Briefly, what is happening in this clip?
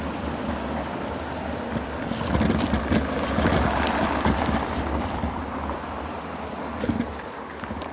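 Continuous low rumble of a bicycle rolling downhill over paving stones, picked up by an action camera riding on the bike, with wind noise on its microphone.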